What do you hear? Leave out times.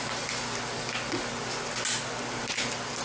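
Scattered crinkles and small clicks of a foil-lined plastic seed pouch as fingers pry open its torn top edge, about half a dozen separate crackles with short gaps between.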